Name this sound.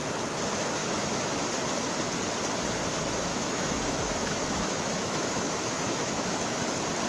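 stream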